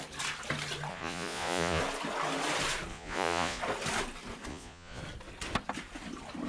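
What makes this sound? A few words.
footsteps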